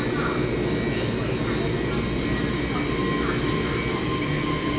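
Taiwan Railway EMU3000 electric multiple unit starting to pull out along the platform: a steady low rumble of the moving train, with a faint steady tone joining about halfway through.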